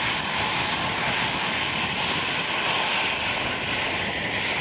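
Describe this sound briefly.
Embraer Legacy 600 business jet taxiing.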